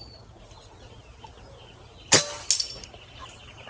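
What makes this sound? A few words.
air rifle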